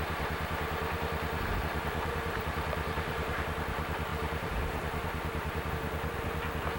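Steady car engine and road noise with a fine, even low pulsing and a faint steady hum. It cuts off abruptly at the very end as the recording stops.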